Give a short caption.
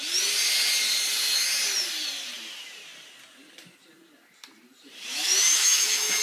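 Cordless handheld vacuum cleaner switched on and off at its trigger.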